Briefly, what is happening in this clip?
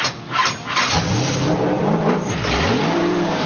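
Late-model stock car engine revving.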